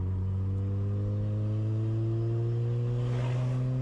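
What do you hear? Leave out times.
Street-ported rotary engine of a Mazda RX-7 with a single S366 turbo, accelerating through the gears.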